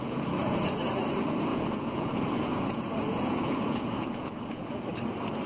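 Pav bhaji sizzling on a large flat griddle (tawa) as it is mashed and stirred with a hand masher, a steady wet crackle.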